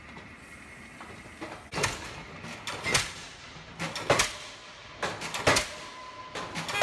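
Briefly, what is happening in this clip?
Diesel pile hammer on a crawler pile-driving rig driving a precast concrete pile.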